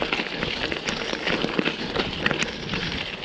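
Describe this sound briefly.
Mountain bike ridden along a dirt trail: tyres crackling over the ground and the bike rattling, with wind buffeting the action camera's microphone.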